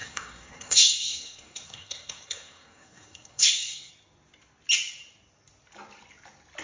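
Water splashing in a plastic basin as a baby monkey is washed by hand: several short, sharp splashes, the loudest about a second and a half, three and four and a half seconds in, with quieter sloshing between.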